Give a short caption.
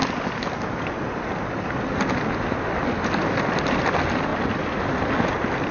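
Brompton folding bike riding over a loose gravel track: steady tyre and wind noise, with a few sharp rattles and knocks as the bike jolts over bumps.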